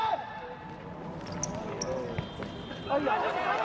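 Futsal players shouting during play, with the dull knocks of the ball being kicked and bouncing on a hard court. One shout comes at the start, and several voices shout together near the end.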